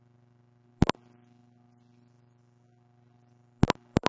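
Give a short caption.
Six loud, sharp clicks, most in quick doubled pairs, at uneven intervals over a steady low electrical hum.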